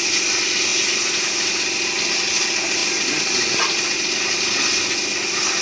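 Pressure washer spraying water onto clay roof tiles: a steady hiss with a steady hum underneath.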